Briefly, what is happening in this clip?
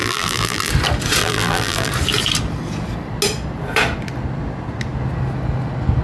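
Dishes and utensils clinking.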